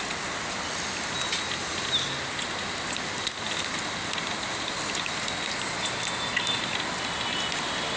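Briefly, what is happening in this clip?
Rain falling, a steady hiss with the sharp patter of individual drops.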